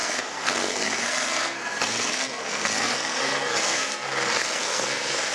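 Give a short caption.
Truck engine being revved up and down over and over.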